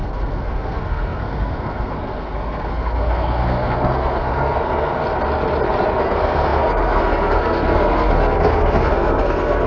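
Model locomotive and goods wagons running along garden railway track, a steady motor and wheel hum that grows louder as the train passes close, then eases slightly near the end.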